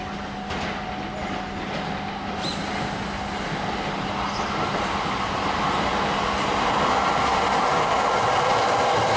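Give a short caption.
JR East 209-series electric test train (MUE-Train) running through the station at speed without stopping.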